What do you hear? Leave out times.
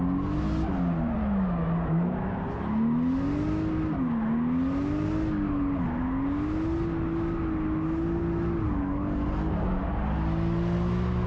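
BMW E36 drift car heard from inside the cabin.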